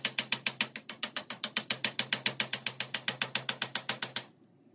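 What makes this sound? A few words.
hammer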